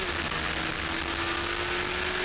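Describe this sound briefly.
Yamaha FZR1000's inline-four engine at racing speed. Its pitch climbs under acceleration and falls as the bike slows, several times over.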